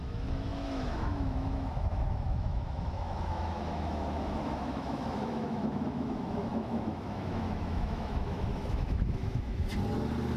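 Lifted Chevy Silverado pickup's engine running as the truck drives up the street, with a brief rise and fall in pitch early on and a rising pitch near the end as it pulls close.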